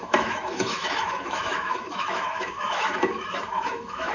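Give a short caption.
Metal spoon stirring and scraping around a stainless steel bowl of orange juice, with frequent light clinks against the side, mixing in the sugar and honey.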